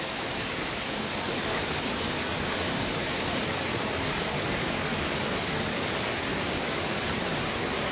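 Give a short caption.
Mountain creek rushing through a narrow rock gorge and over rapids, a steady rush of whitewater.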